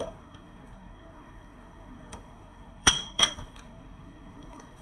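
Two sharp clinks of a glass bowl, about a third of a second apart, as yogurt is tipped and scraped out of it into a blender jar, with a softer knock and a few faint taps around them.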